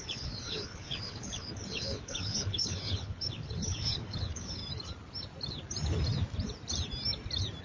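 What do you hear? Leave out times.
Tailorbird nestlings begging: long runs of rapid, high, thin chirps with short pauses, busiest while the young gape at a parent at the nest.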